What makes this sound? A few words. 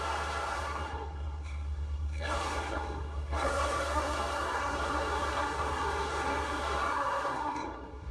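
train horn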